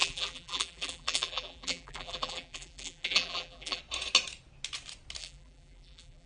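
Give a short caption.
Metal utensil clinking and scraping against a cooking pot in quick, uneven clicks.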